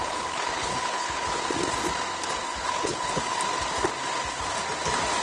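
Server cooling fans running flat out during a server install: a steady rushing hiss with a thin steady whine, broken by a few faint knocks.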